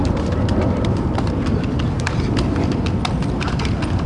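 Irregular sharp clacks and smacks of football players' gloved hands and pads striking in a hand-fighting contact drill, over a steady low rumble.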